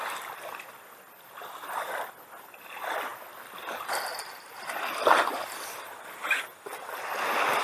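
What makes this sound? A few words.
waves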